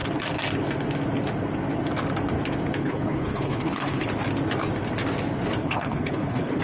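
Small cardboard box of Meiji Apollo chocolates handled and worked open by hand: scattered light clicks and crackles of cardboard and packaging, bunched near the start, around the middle and near the end.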